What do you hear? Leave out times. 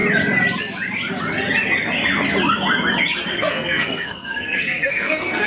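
White-rumped shamas (murai batu) singing in a songbird contest, several birds' whistled and chattering phrases overlapping.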